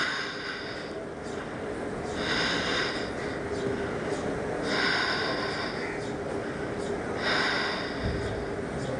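A woman breathing slowly and audibly while holding a shoulder stand: about four long breaths, each about a second long, coming about two and a half seconds apart.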